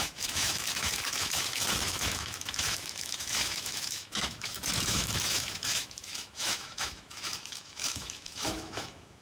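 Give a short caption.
Clear plastic parts bags crinkling and rustling as plastic model kit parts are handled and pulled out of them.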